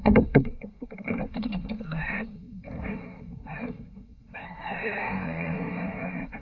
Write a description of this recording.
another contact microphone recording of the singing tree